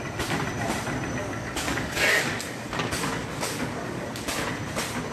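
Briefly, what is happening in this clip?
Side-sealing plastic bag-making machine running in production.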